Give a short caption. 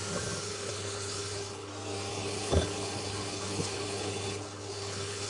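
Milling machine running while cutting gear teeth on a blank held in a dividing head.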